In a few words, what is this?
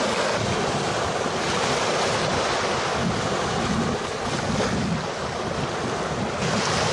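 sea waves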